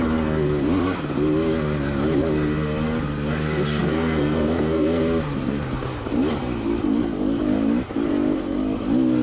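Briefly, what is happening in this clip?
Dirt bike engine revving up and down over and over as the throttle is opened and eased off.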